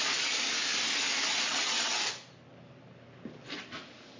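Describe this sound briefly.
Can of spray-foam insulation dispensed through a foam gun, hissing steadily as the foam sprays out.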